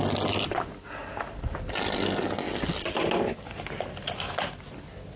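Microwave oven transformer's 2000-volt secondary arcing to the chassis through damp paper: a loud buzzing crackle over a low hum, cut off abruptly under half a second in. A second rough crackling burst follows about one and a half seconds in, then a few sharp clicks.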